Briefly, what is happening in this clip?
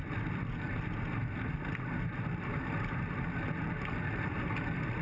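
Steady rumble of a bicycle rolling over rough pavement, with wind buffeting the microphone, and a few sharp knocks from bumps in the road.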